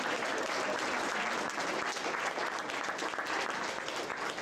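A roomful of people applauding steadily, many hands clapping at once.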